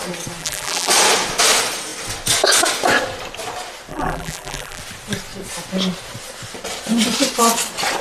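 Plastic wrap rustling and crinkling as it is peeled off a stainless-steel toaster oven, followed about two seconds in by a few sharp, briefly ringing metallic clinks from the oven's steel accessories being handled.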